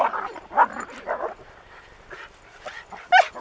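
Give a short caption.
Manchester Terriers yipping and whining as they run, with high cries that rise and fall.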